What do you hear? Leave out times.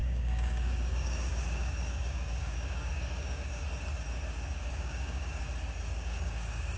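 ProCharger-supercharged V8 of a C7 Corvette catching and flaring to a high idle.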